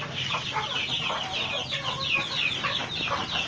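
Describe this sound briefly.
Chickens clucking now and then over a dense, high-pitched chirring that runs throughout.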